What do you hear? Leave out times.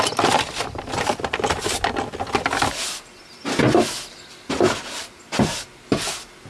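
Small hard objects being handled: irregular clicks, knocks and light rattles, some ringing briefly.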